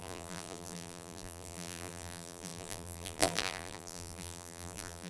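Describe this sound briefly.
Engine coolant trickling and dripping from the radiator drain petcock into a catch bucket, a faint steady sound, with a few sharp clicks scattered through.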